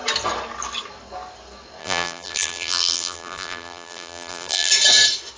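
Mint-lemon juice poured from a steel vessel into glasses of ice cubes, splashing onto the ice with a few light clinks. About four and a half seconds in, loud clattering knocks of metal and glass as the vessel is tipped up and moved away from the glasses.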